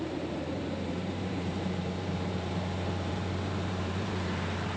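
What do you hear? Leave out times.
Nissan Navara 4WD ute driving on a rocky dirt track with a steady engine drone.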